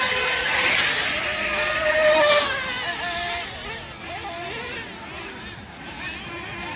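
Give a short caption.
Radio-controlled off-road buggies racing, their small motors buzzing at a high pitch that rises and falls as they accelerate, brake and pass.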